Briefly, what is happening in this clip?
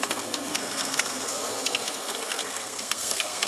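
Car driving in traffic, heard inside the cabin: steady engine and road noise with irregular light clicks and rattles.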